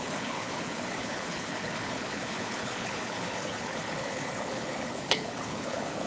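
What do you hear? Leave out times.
Model paddlewheel towboat driven by a 7.2-volt cordless drill motor: a steady motor whine and the stern wheel churning the water.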